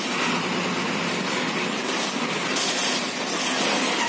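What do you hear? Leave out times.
Inside the cab of a moving MSRTC bus: the diesel engine runs with road and cabin rattle noise, its drone changing pitch a few times.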